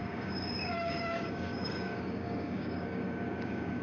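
Ichibata Electric Railway train heard from inside the car: a steady low running rumble with thin, high steady squeals from the wheels on the rail, and a brief louder squeal about half a second in.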